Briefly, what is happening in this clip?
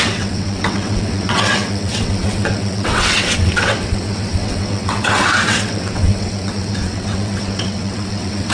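Steel trowel scraping and tapping on wet mortar and red bricks during bricklaying.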